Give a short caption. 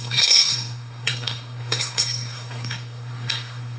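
Light metallic clinks and clicks of brass gas fittings and tools being handled as a gas hose is fitted onto a propane burner.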